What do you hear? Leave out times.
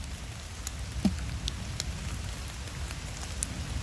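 Steady rain with scattered drops ticking close to the microphone over a low rumble.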